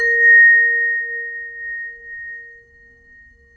Sound effects > Other mechanisms, engines, machines
metal shop foley -077
boom, crackle, perc, percussion, strike, tink, tools, wood